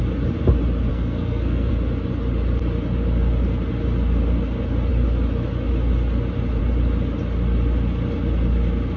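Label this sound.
rumble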